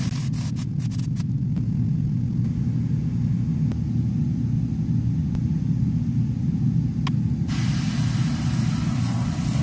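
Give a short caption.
A steady low hum with several bursts of hissing.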